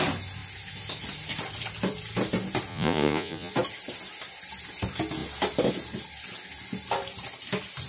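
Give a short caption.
Kitchen tap running steadily into a stainless steel sink while a metal colander and plates are rinsed under it, with scattered clinks and knocks of the dishes.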